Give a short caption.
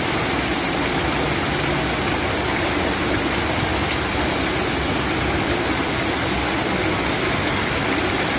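Small garden waterfall pouring steadily down a rock face and splashing into a shallow pool.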